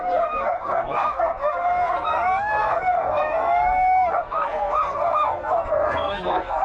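Many sled dogs barking and yipping over one another in a continuous, overlapping chorus.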